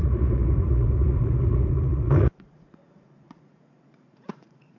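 Loud low rumbling noise that cuts off abruptly about two and a half seconds in, then a few light tennis ball bounces and one crisp racket strike on a serve near the end.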